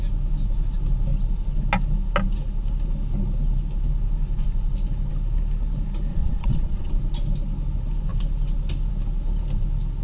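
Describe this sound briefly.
Steady low rumble of a motorboat's engine idling, picked up through the hull and frame.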